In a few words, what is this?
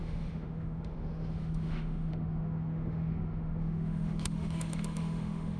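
electric outboard motor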